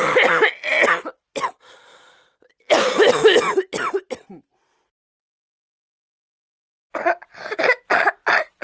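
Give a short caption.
A person coughing: a few short coughs.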